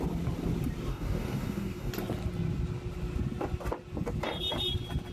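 A steady low rumble with a faint hum, and a run of clicks and a squeak from a hard clear plastic box being picked up and handled about three seconds in.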